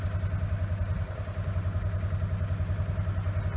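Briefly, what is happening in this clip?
Diesel farm tractor engine running steadily while the tractor mows grass with a side-mounted rotary mower.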